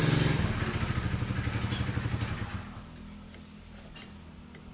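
A motorcycle engine running with a steady pulsing beat, fading away after about three seconds, then a couple of faint metal clicks.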